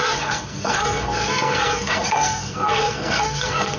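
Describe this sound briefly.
A wooden spatula stirs sugar into milk in a metal saucepan, scraping and knocking against the pan.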